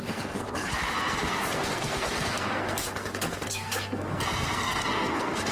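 Machine-gun fire in long rapid bursts, with short breaks between them.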